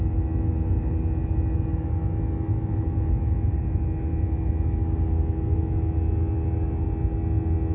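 Jet airliner cabin noise at a window seat: a steady, loud low rumble of turbofan engines and airflow, with a steady engine hum above it.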